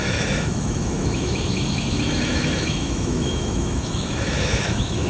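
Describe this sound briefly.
Outdoor background noise.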